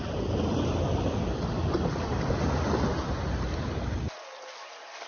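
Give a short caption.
Small sea waves breaking and washing up a sandy beach, a steady surf hiss with wind buffeting the microphone.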